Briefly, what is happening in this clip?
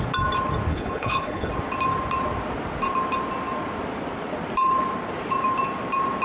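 A metal bell hanging on a dog's neck clinks over and over as the dog eats from a steel bowl.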